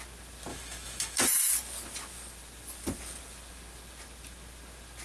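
Metal shears snipping thin aluminum sheet: one loud cut about a second in, lasting under half a second, with lighter clicks of the blades before and after.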